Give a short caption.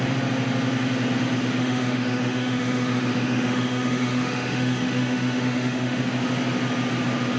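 Piper Seneca III's two turbocharged six-cylinder piston engines and propellers droning steadily inside the cockpit on final approach.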